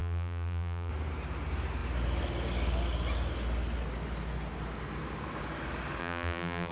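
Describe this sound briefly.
Heavy diesel trucks passing one after another on a road, engines and tyres rumbling.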